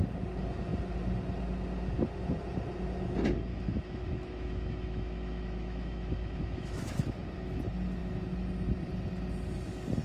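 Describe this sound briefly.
Refuse truck's diesel engine running steadily to power the hydraulics while the load is pushed out of the raised body, with scattered knocks and cracks from the junk shifting and breaking.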